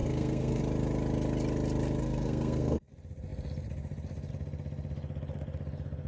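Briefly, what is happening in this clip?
Engine of a portable water pump running steadily while it pumps flood water.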